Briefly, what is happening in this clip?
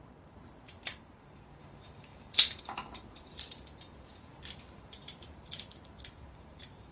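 Scattered light clicks and taps of small pieces being handled.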